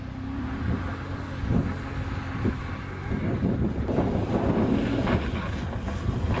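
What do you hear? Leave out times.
BMW GS motorcycle engine running.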